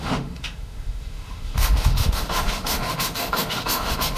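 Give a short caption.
Hand ratchet wrench clicking rapidly as a bolt on a metal bracket is turned. It goes in two runs.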